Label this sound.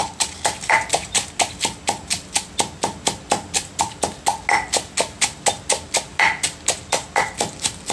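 mortar and pestle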